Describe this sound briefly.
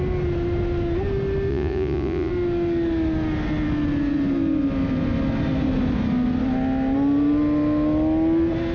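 BMW S1000RR inline-four engine heard from onboard at racing speed.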